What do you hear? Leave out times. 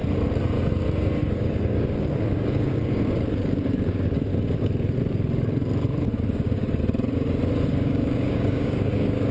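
Quad bike (ATV) engine running steadily while riding a rough dirt trail.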